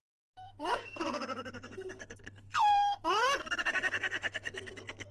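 A young girl laughing hysterically: fast pulsing giggles broken by a few high squeals that swoop up and down in pitch.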